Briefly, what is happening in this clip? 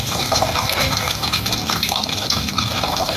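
Water running from a wall tap into a plastic bucket that is already partly full, a steady splashing trickle as the bucket fills.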